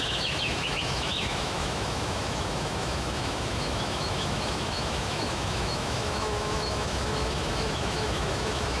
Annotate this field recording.
Two, maybe three, Golden Orioles singing at each other from different positions in the landscape. The nearest one screeches once. Birch and beach leaves hiss in the breeze, a chaffinch sings in the distance and a woodpecker calls occasionally.